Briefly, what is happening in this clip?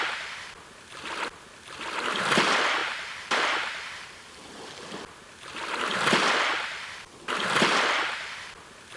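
Small sea waves lapping at the shoreline.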